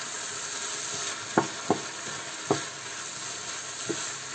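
Rice with pieces of pork and rabbit sizzling steadily in a frying pan over high heat as a wooden spatula stirs it. A few short sharp taps of the spatula against the pan come through, four of them from about one and a half seconds in.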